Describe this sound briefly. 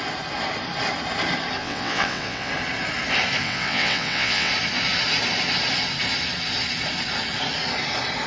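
Gas torch flame hissing steadily as it heats a rusted leaf-spring nut red-hot to free it, swelling louder a few times.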